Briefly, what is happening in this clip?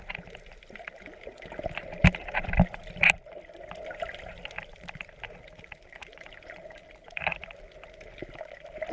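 Underwater sound picked up by a snorkeler's camera in its waterproof housing: muffled water movement with many short, sharp clicks and crackles scattered irregularly.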